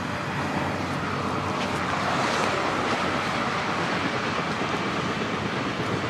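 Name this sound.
ambient noise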